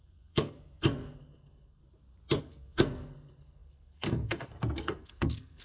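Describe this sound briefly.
Hammer blows on a steel bolt set against a stuck gearbox plug on a corn head, striking to jar the tight plug loose.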